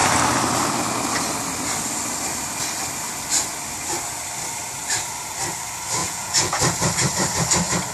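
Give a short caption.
Steam locomotive 03 1010, a DR class 03.10 three-cylinder Pacific, pulling away from a station with regular exhaust chuffs from its chimney.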